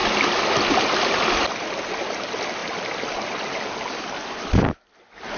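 Creek water running over rocks, a steady rushing that drops a little in level about two seconds in. Near the end there is a short loud thump, a moment of dead silence, and then another brief sound.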